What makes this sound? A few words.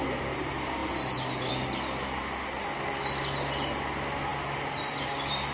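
bird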